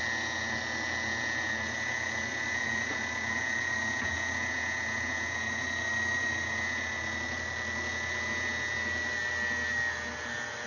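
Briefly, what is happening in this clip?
A few knocks and clicks.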